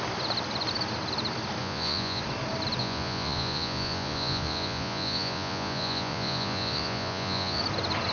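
Insects chirping in an even rhythm, about two chirps a second, each a quick run of high pulses. Under them runs a steady low rumble that grows slightly louder near the end.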